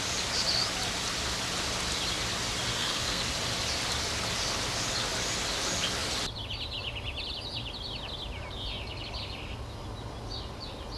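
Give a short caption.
Outdoor canyon ambience in three cuts: a steady hiss with a few faint bird calls.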